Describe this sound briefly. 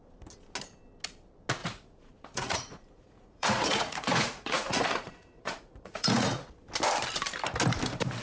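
Machete blows hacking into a wall. A few separate strikes come first.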